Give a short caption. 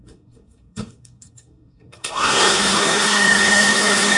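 Air blower forced into the turbocharger compressor of a homemade turbojet, starting cold to feed air to the combustor.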